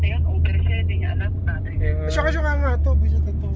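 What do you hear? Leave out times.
Low, steady rumble of a car driving, heard from inside the cabin.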